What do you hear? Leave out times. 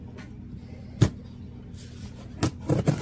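Scissors cutting through the packing tape along the seam of a cardboard box.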